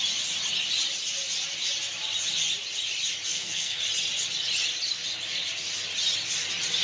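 A dense, continuous chatter of many caged birds chirping and squeaking together.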